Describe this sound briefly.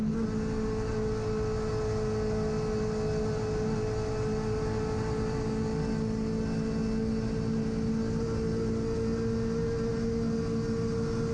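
Toyota GT86 CS Cup race car's flat-four engine running hard at high, nearly steady revs, heard from inside the cabin over wind and tyre noise.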